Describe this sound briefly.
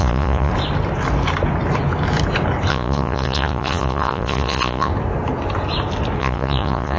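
A Doberman chewing and biting on a raw skinned squirrel: irregular clicks and smacks of its jaws and teeth on the meat and bone.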